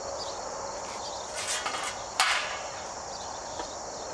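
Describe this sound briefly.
Galvanized sheet-metal nest-box panels being handled, giving scattered light metallic clanks and taps over a steady chorus of crickets.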